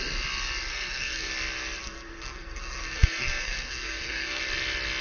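Electric scroll saw running, its reciprocating blade cutting through a stack of birch plywood: a steady buzz, with a single knock a little after three seconds in.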